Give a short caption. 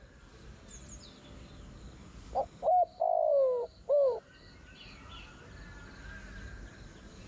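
Spotted dove cooing.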